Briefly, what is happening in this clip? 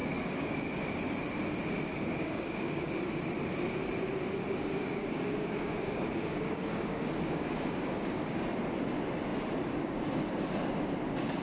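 Moscow Metro 81-760 subway train running loud and steady beside the platform.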